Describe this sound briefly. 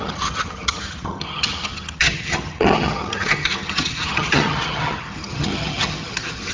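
Butcher's knife cutting through a raw pork shoulder at the elbow joint to free the shank, with quiet cutting and handling noise and scattered light clicks and knocks from the blade and the meat.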